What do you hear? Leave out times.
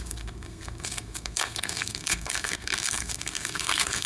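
Hands handling plastic slime-making containers and a plastic piping bag: scattered small clicks and taps, a few short louder rattles and knocks.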